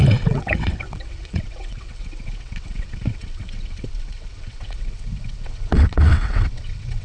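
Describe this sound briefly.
Water rushing and gurgling around a spearfisher's camera as he swims underwater, with a few sharp knocks.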